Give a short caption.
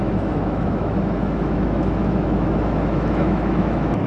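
Aircraft engines of a C-130J Super Hercules running: a steady drone with a hum.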